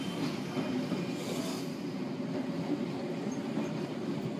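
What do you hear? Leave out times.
Electric suburban train running past on the rails: a steady rumble of wheels on track with occasional clacks.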